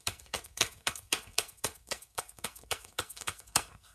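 A deck of tarot cards being shuffled by hand: a quick, regular run of crisp card slaps, about five a second.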